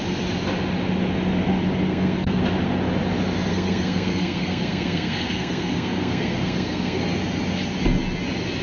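Steady drone of running palm oil mill machinery: a low hum under a broad, even rushing noise, with one short thump about seven and a half seconds in.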